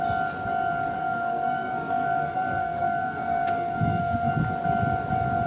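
Japanese railway level-crossing warning bell ringing its steady, evenly repeating "kan-kan" tone while the red lights flash. A low rumble comes in about four seconds in.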